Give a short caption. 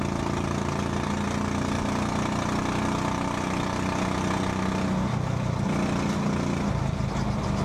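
Quarter midget race car's small single-cylinder engine running steadily, heard from inside the cockpit.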